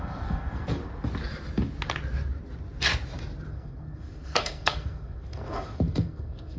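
Scattered light knocks and clicks over a low steady hum, the two loudest knocks about three and four and a half seconds in.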